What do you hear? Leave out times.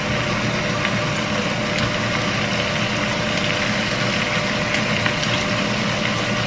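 Hanwoo beef steak sizzling steadily as it sears in a small rectangular pan over a gas burner.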